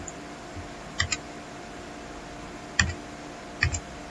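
A few faint computer mouse clicks: two in quick succession about a second in, then single clicks about three and four seconds in.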